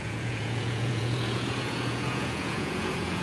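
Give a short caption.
Busy highway traffic of trucks and motorcycles passing close by: low engine drone and tyre noise that swells and fades as each vehicle goes past.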